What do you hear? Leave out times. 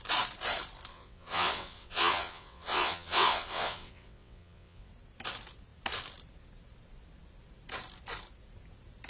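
Small RC servos buzzing in many short spurts as they swing the foam-board plane's tail control surfaces back and forth.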